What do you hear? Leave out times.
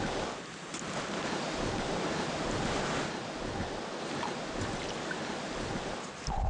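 Shallow stream water rushing steadily over rocks.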